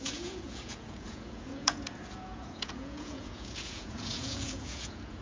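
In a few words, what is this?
dove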